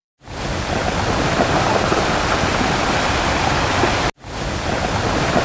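A steady rushing noise without any pitch, heard at a moderate level. It cuts out abruptly for a moment at the very start and again a little over four seconds in, then resumes unchanged.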